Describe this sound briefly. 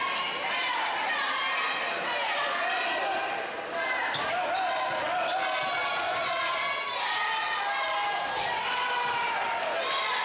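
A basketball being dribbled on a hardwood gym floor, with many overlapping voices from the crowd in the stands echoing through the large gym.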